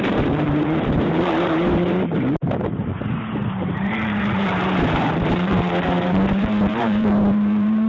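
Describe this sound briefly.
Rally car engines, one car after another, one of them a Mitsubishi Lancer Evolution, passing close, revving up and dropping back through gear changes.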